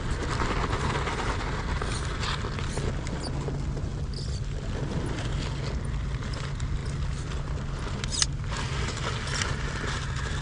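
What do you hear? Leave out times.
Small electric RC rock crawler's motor and gears whirring in spurts as it crawls over rocks, with a few sharp clicks. A steady low rumble sits underneath.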